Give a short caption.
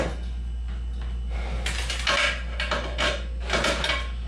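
Stainless steel membrane housings knocking and rubbing against a steel hand-truck frame as they are set into banding straps.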